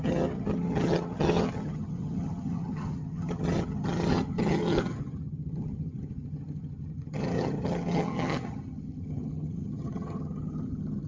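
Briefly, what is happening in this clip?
ATV engines running hard through mud.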